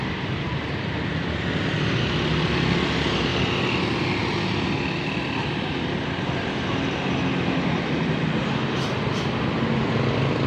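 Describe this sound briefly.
Road traffic passing close on a bend: cars, motorcycles and a coach bus, their engines and tyres running continuously.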